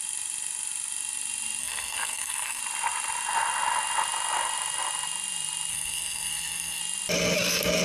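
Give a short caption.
Small TT gear motor driving a 3D-printed cam against a flexible PLA tab.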